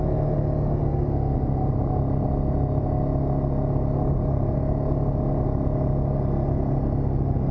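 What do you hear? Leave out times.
ATV engine running steadily under way.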